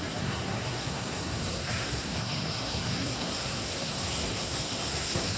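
Steady rush of flowing stream water, with a high insect drone over it that grows stronger about two seconds in.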